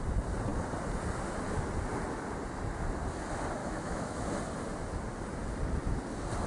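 Sea waves breaking and washing up a shingle beach, a steady surf noise, with wind buffeting the microphone as a low rumble.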